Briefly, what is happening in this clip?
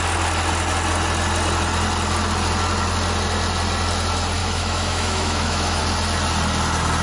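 Kubota F3680 mower's diesel engine running steadily as the machine pulls out and drives closer.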